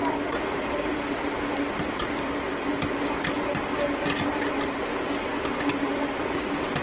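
Irregular small clicks and scratches of a knife blade scraping through a copper track on a printed circuit board, over a faint steady hum.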